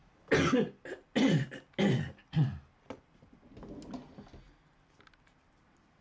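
A man laughing close to a USB microphone in about five loud bursts over two and a half seconds, each dropping in pitch, followed by a softer breathy sound.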